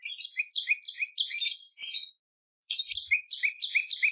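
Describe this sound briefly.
Prenjak lumut (olive-backed tailorbird) singing.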